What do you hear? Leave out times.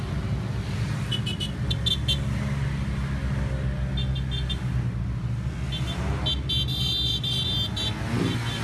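A big pack of maxi-scooters, mostly Yamaha TMAX, riding together at low speed, their engines running in a steady drone, while horns honk again and again in short and long blasts.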